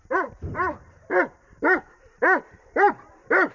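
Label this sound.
dog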